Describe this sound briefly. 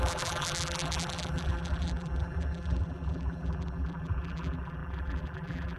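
Gulfstream G450 business jet landing.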